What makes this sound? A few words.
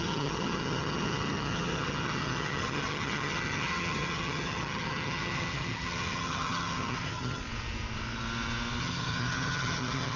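motorcycle engine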